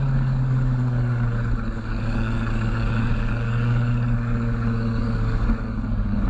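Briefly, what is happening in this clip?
A TAG racing kart's 125cc two-stroke engine, heard from on board.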